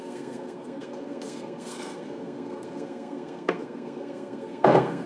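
Short hissing spurts from a WD-40 aerosol can spraying through its straw into a small plastic bottle of oil, thinning the oil for a fuel mix. Near the end comes one sharp knock, the loudest sound.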